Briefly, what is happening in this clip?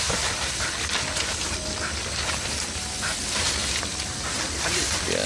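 Nylon fabric of a Kovea pop-up changing tent rustling and crinkling in scattered short bursts as it is handled on the ground to be folded, over a steady low wind rumble on the microphone.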